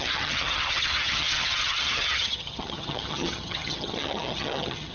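Water splashing around a large carp held at the surface, loud for about the first two and a half seconds, then settling into lighter splashes and drips.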